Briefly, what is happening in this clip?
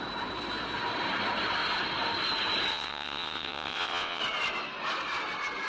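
Jet aircraft flying past.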